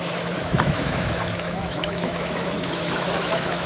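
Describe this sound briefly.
Steady rush of wind and lapping lake water, with the even drone of a small boat's outboard motor out on the water.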